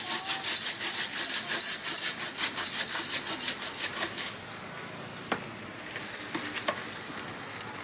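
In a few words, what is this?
scraping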